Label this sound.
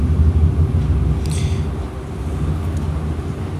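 vehicle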